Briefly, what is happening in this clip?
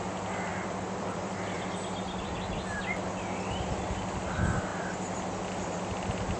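Looped outdoor ambience: short bird calls over a steady hiss and low hum.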